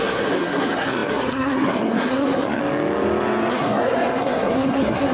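A Honda Civic hatchback and a Fox-body Ford Mustang accelerating hard side by side down a drag strip. Their engine notes climb in pitch and fall back at each gear change.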